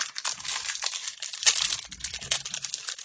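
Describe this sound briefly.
Plastic wrap being picked at and peeled off a puzzle cube's packaging: irregular crinkling and crackling.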